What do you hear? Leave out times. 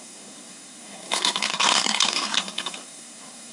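Plastic DVD cases being handled and swapped: scattered light clicks and taps.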